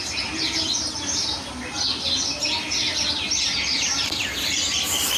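Many small birds chirping and twittering together in a dense, steady chorus. One sharp click cuts through about two-thirds of the way in.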